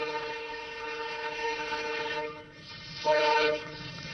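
Diesel locomotive's multi-tone air horn sounding one long blast of about three seconds, then a second, shorter and louder blast.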